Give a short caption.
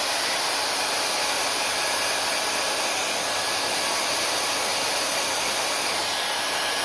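Hand-held hair dryer running, blowing a steady rush of air with a faint hum as it dries wet hair.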